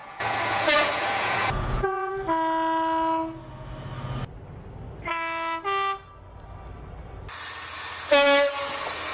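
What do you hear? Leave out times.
A string of different UK diesel locomotive horns, cut one after another, mostly two-tone horns sounding alternating high and low notes.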